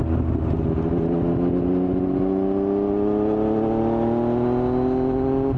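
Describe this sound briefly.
2019 Yamaha MT-09's three-cylinder engine through an Akrapovic carbon full-system exhaust with no dB killer, heard from the rider's seat.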